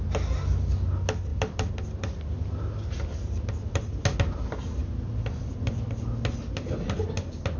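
Chalk tapping and scratching on a chalkboard as formulas are written: irregular sharp taps, some in quick clusters, over a low steady hum.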